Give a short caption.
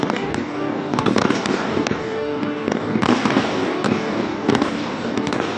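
Display fireworks shells bursting in a continuous barrage.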